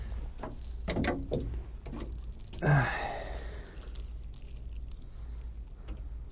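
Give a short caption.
Hands unhooking a just-caught fish from a lure in a metal boat.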